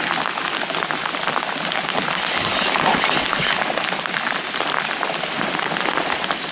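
Light rain pattering on the water and bankside grass: a faint, even hiss dotted with many small, irregular drop ticks.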